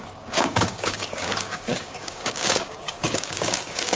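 Cardboard box being opened by hand: a knife slitting the packing tape, then cardboard flaps scraping and the plastic wrapping inside crinkling in irregular rustles. The loudest scrape comes about half a second in.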